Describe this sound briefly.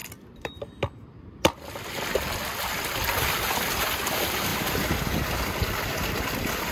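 Axe splitting firewood.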